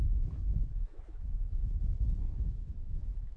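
Wind buffeting the microphone, a loud, uneven low rumble with no steady pitch.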